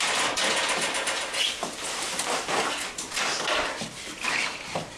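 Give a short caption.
Rummaging in a metal classroom cupboard.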